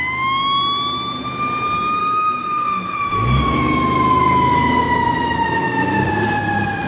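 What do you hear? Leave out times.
Fire rescue truck's siren.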